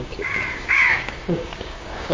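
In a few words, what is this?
crow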